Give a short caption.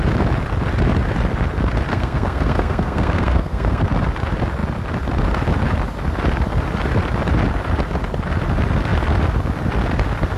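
Steady wind rumble buffeting the microphone of a camera riding on a moving motorcycle at speed, with the motorcycle's running and road noise beneath it.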